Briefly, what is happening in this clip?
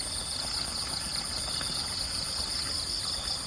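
Steady chorus of insects, a fast, even pulsing chirr high in pitch, over a faint sound of running water.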